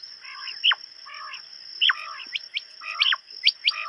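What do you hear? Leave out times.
Quail calling: many short, sharp, falling chirps, often in quick groups of two or three, repeating irregularly, over a steady high-pitched whine.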